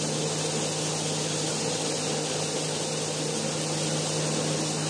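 Yanmar RHS40DL brown-rice huller running steadily: an even motor hum over a constant rushing noise.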